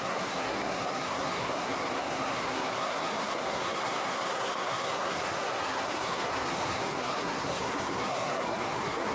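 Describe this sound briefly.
Atlantic surf breaking and washing up a sandy beach: a steady rush of water with gentle swells as each wave comes in.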